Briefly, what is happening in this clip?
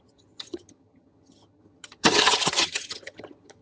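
Foil trading-card pack wrapper crinkling in a run of loud bursts as it is handled and opened by hand.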